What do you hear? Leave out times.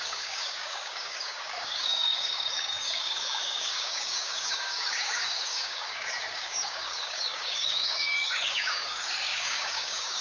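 A chorus of wild birds: many overlapping chirps, trills and short whistles over a steady high hiss.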